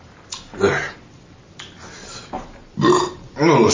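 A man burping several times, a short one about a second in and louder, longer ones near the end.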